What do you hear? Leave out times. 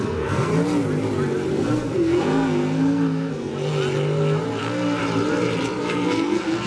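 Several race car engines running at once, their pitches rising and falling as they rev.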